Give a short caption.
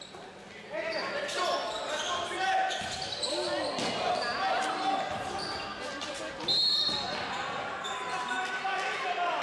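Basketball game sounds in a large echoing sports hall: a ball bouncing on the court floor again and again, with players' shouts and chatter throughout.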